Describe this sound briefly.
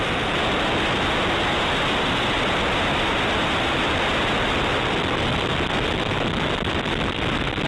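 Loud, distorted wind roar on an onboard camera microphone on a Ducati 888 at racing speed.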